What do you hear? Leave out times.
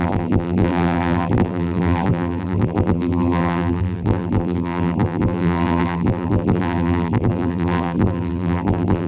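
Fireworks going off in a dense, continuous string of sharp pops and crackles that begins abruptly and never lets up.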